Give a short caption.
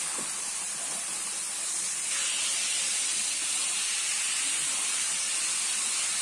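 Chicken pieces sizzling in hot oil and onion-spice masala in a kadai while being stirred with a spatula: a loud, steady frying hiss.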